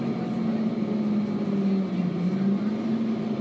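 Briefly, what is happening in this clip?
Cabin sound of a 2007 Orion VII diesel transit bus under way.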